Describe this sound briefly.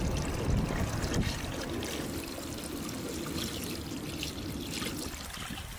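Water running from a garden hose into a large metal basin as chunks of fish are rinsed and handled by hand, with splashing.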